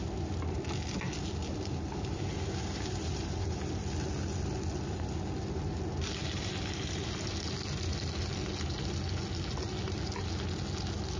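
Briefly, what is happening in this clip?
Egg omelette with mushrooms sizzling in a rectangular omelette pan, a steady frying hiss with a few sharp clicks.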